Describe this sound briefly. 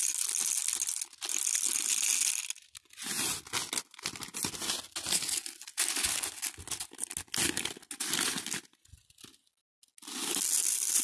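Plastic zip-lock bags crinkling and pearl beads pouring and rattling into the compartments of a clear plastic grid organizer box. The sound comes in several bursts.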